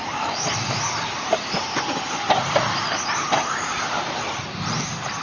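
1/10-scale RC truggies racing on a dirt track: several electric motor whines overlap, rising and falling in pitch as the trucks throttle up and off. Sharp clacks are scattered through it.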